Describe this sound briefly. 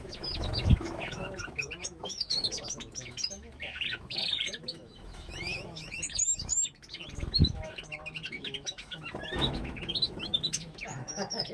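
Small aviary finches chirping and twittering busily in a mixed flock of Gouldian finches, waxbills and canaries.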